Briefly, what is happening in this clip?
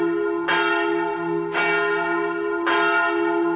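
Church tower bells in full peal, ringing for morning prayer.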